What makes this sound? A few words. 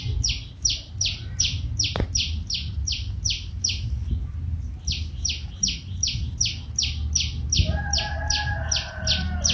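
chirping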